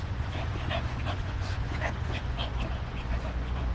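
Blue Staffordshire bull terrier chewing on an old leather boot: irregular small clicks and squeaks of teeth working the leather, with the dog panting.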